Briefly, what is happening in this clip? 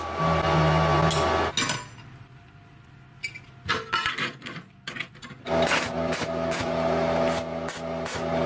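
Metalworking at a bench.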